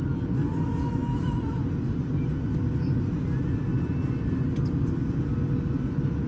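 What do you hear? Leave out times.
Steady low rumble inside the cabin of a Boeing 737 airliner on final approach just above the runway: the engines and the airflow over the wing, heard from a window seat.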